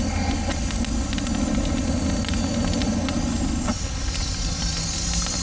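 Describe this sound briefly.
Steady hiss of a small charcoal fire, with a few faint crackles, as the coals of a disposable cardboard-and-charcoal grill catch and burn.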